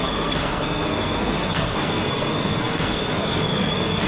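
Large electric motor driving a petti-para box-and-wheel dewatering pump by a flat belt, running steadily with a constant high whine and a faint regular tick about every second and a quarter. The machine is lifting water out of the paddy wetland into the canal.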